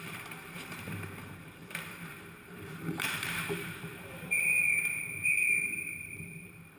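A referee's whistle blows in two blasts, a steady high tone, stopping play in an ice hockey game. It follows a sharp crack of a stick striking the puck about three seconds in, with the scrape and knock of skates and sticks on the ice before it.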